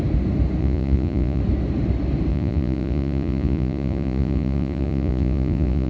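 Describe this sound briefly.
Cabin noise inside a Boeing 757-200 in flight: a steady low roar of the turbofan engines and airflow, heard from a window seat beside the engine.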